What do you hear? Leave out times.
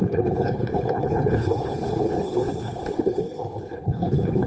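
Underwater ambience picked up through a dive camera housing: a steady low rush of water.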